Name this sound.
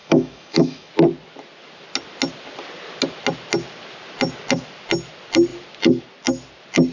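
impact driver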